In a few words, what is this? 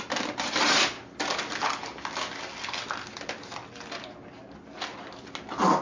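paper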